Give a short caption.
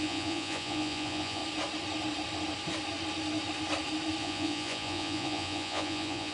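Prusa MK4 3D printer running a Benchy print at 120 mm/s: a steady hum from its motors and cooling fans, with faint regular ticks.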